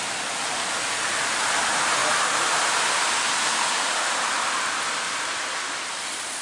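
Steady rain falling on open water, an even hiss that swells a little midway and eases near the end.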